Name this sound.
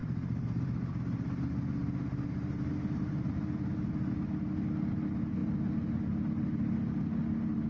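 car engine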